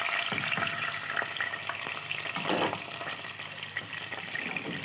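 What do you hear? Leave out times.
Raw chicken pieces sizzling in hot oil in a karahi and being stirred.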